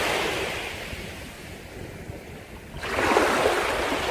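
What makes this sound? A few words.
waves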